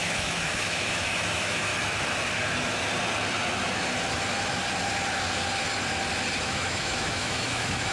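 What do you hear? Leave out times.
Boeing 777-200's twin jet engines running at taxi power as it moves onto the runway before departure: a steady jet whine over a rushing noise.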